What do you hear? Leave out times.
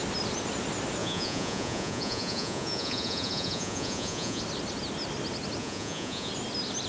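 Outdoor ambience.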